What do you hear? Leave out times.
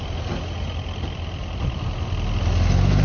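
Heavy diesel earthmoving machinery at work.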